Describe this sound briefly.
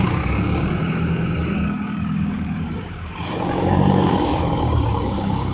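Combine harvester's diesel engine running steadily.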